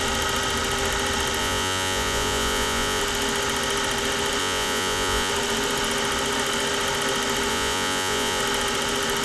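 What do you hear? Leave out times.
Home-movie film projector running: a steady motor hum and whir with constant tones.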